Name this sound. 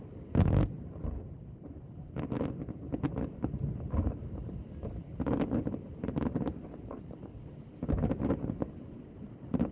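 fireworks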